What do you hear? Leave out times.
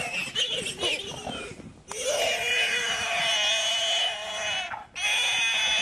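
A warthog's distress squeals as a lion drags it from its burrow.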